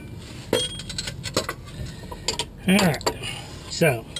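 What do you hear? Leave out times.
Ratchet wrench clicking in irregular runs as the rear wheel hub's mounting bolts are backed out, with sharp metallic clinks and knocks from the wrench and hub assembly.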